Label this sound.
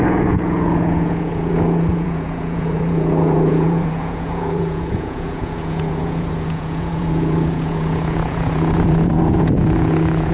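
aircraft engine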